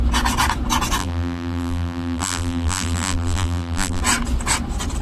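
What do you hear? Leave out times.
Felt-tip strokes scratching across paper in quick runs.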